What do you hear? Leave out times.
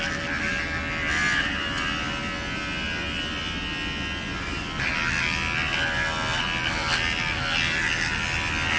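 Cordless electric pet clippers buzzing steadily as they cut through a dog's long white coat, the buzz changing a little in strength at times.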